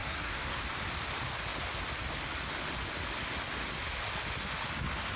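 Fountain water spilling over a stone wall and splashing into its pool: a steady rushing hiss. Near the end a louder low rumble comes in underneath.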